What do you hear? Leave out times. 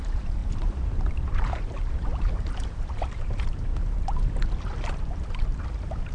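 Choppy water lapping and splashing against a kayak hull, over a steady low rumble of wind on the microphone, with scattered small clicks and knocks.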